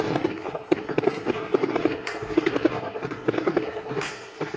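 Bursts of automatic gunfire: rapid shots in short volleys, over and over, with more shots scattered between them. The weapons are being fired in a tribal armed clash.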